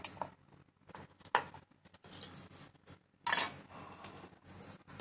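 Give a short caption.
Light clicks and clinks of steel tweezers and a small IF-transformer coil assembly being handled and set down on a wooden workbench: several separate sharp taps.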